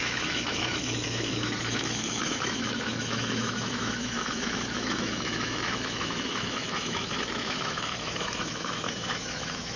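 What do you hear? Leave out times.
Battery-powered TrackMaster Iron Bert toy engine running on plastic track: a steady motor whir with the plastic wheels and truck rattling over the rails.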